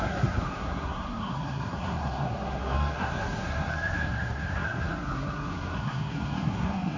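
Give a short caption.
Fire engine siren wailing over passing road traffic.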